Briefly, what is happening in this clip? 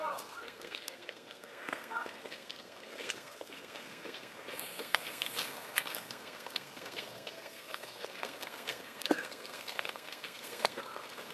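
Stationary Keikyu 1890-series electric train giving a steady electrical whine over a low hum.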